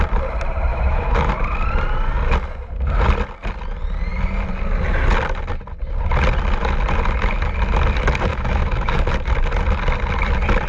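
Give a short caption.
Radio-controlled car driven over rough ground, recorded on board: its motor whine rises and falls with the throttle over a constant rumble and rattle from the terrain.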